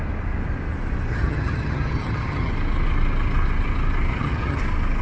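Street traffic with a small flatbed lorry driving past close by, its engine running over steady road rumble. The sound grows louder through the middle as the lorry comes near.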